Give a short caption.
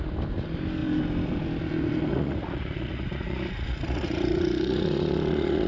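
SSR 125cc pit bike's small single-cylinder four-stroke engine running under way, its revs climbing and dropping again and again as the rider accelerates, shifts and eases off. There are stretches of loud wind rush on the microphone.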